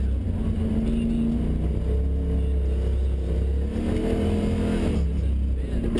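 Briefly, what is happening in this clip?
Car engine heard from inside the cabin during an autocross run, its revs rising and falling over and over as the driver accelerates and lifts between the cones.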